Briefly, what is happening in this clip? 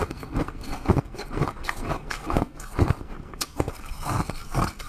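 Frozen milk ice being bitten and chewed, a rapid, continuous run of crunches and crackles.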